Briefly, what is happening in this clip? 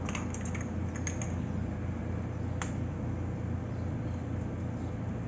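Spice jars clicking and tapping as they are handled and shaken over a plastic mixing bowl.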